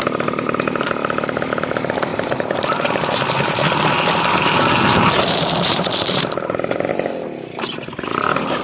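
Dirt bike engine accelerating hard, building to a peak about five and a half seconds in with rushing wind noise on the handlebar-mounted phone. The throttle then closes and the engine drops back, picking up again near the end.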